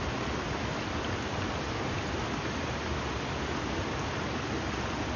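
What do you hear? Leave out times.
Steady rushing of a small rocky stream flowing over the rocks.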